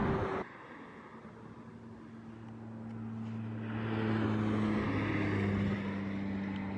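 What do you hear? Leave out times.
Road traffic noise.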